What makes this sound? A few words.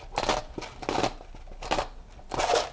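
salt grinder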